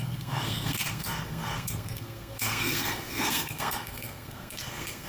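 Vegetable peeler scraping the skin off a ripe papaya in a series of short, irregular strokes.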